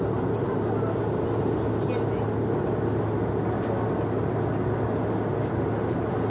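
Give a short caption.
Steady cabin noise of an airliner in flight: engine and airflow noise with a low hum.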